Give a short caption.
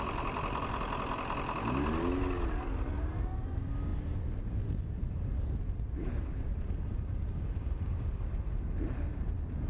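Yamaha FZ1's inline-four engine running at low speed in slow traffic.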